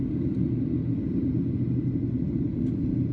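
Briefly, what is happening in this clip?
Steady cabin noise inside a Boeing 737 airliner during its descent: a constant low rumble of the engines and rushing air, with a faint steady high tone above it.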